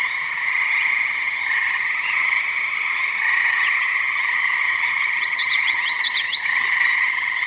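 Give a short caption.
A loud, unbroken chorus of tree frogs trilling, with songbirds chirping high above it now and then.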